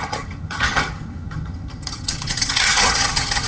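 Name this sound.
wrapper tearing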